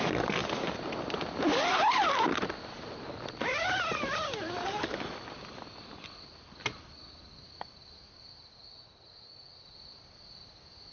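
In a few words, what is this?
tent rustling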